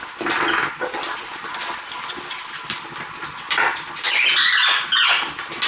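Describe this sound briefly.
Brooms sweeping a concrete floor.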